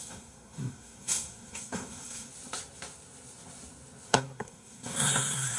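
Ceramic bowls clinking and knocking on a wooden bed tray as it is carried in and set down on a desk. There are several sharp knocks, the loudest about four seconds in, and a rustling hiss near the end.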